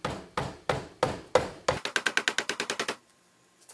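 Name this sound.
mallet taps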